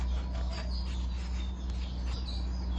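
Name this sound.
birds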